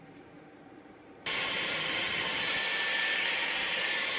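Dyson Airwrap hair styler blowing air: a steady rush of air with a faint high whine, cutting in abruptly about one and a half seconds in after a quiet gap, then stopping sharply at the end.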